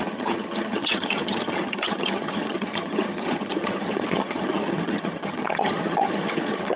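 Close-up chewing and wet mouth smacks of a man eating sate kere, with scattered small clicks. In the second half he drinks water from a glass, and a few swallowing gulps come near the end.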